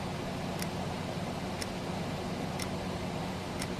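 Steady low electrical room hum, with a clock ticking faintly about once a second.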